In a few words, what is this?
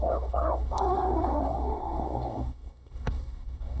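puppy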